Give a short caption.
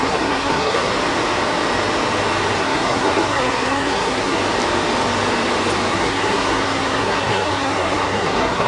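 Steady machine-hall hum, an even mechanical drone with a few held tones, such as running ventilation or machinery, with a few faint clicks.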